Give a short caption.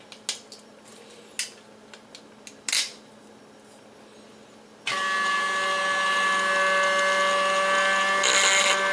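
A few sharp snaps as support material is broken off a 3D-printed plastic part by hand.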